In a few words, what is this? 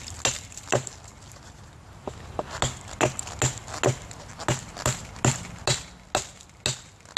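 wood chopping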